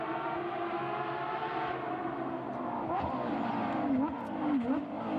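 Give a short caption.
Porsche 911 GT3 rally car's flat-six engine revving hard through a bend.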